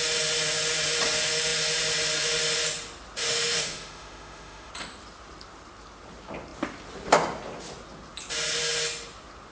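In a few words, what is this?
engine starter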